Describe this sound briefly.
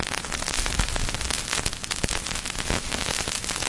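Steam locomotive whistle.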